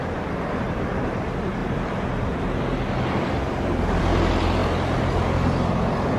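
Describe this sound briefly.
Distant jet engine noise of a Boeing 737-900ER on final approach and landing, heard over a steady outdoor rumble.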